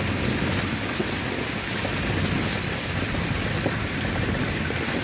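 Torrential rain from a thunderstorm pouring onto a street and balconies, a loud, steady hiss.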